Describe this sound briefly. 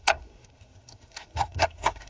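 Chef's knife chopping broccoli on a wooden cutting board.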